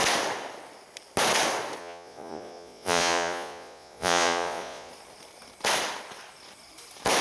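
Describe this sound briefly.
Multi-shot fireworks cake.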